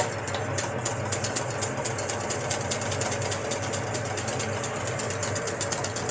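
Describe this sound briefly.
Wire balloon whisk beating hollandaise sauce (egg yolks and melted butter) in a metal saucepan over simmering water.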